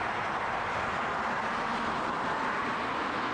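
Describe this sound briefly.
Jet airliner engines running steadily on a landing approach, chiefly an Airbus A380-800's four turbofans.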